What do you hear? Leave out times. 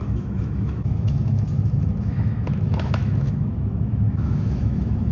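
Steady low drone of bakery machinery.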